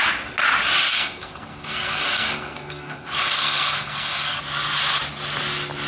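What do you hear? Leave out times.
Long-handled concrete float scraping back and forth over freshly poured wet concrete.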